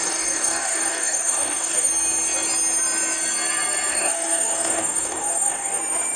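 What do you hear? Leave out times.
Concert crowd cheering and whistling.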